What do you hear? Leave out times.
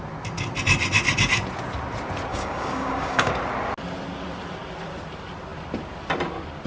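A hand file scraping along the steel teeth of a 1950s Disston keyhole saw blade held in a vise, cleaning up the teeth. It goes in several bursts of quick back-and-forth strokes.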